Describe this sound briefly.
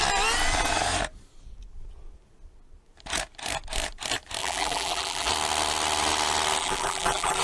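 DeWalt SDS drill boring fixing holes into a masonry pillar.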